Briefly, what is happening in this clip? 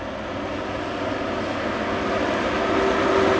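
Highway traffic: a truck and a coach bus come closer, their engine and tyre noise rising with a steady engine note.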